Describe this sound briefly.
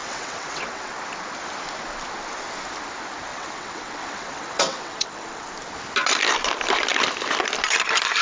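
Fried snail shells clattering and clinking against metal as they are tipped from a wok into a metal tray.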